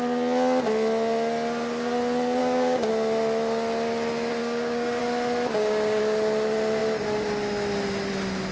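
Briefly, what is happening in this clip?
Yamaha Tracer 9 GT's inline three-cylinder engine pulling hard up through the gears, its note rising in each gear and stepping down at every upshift.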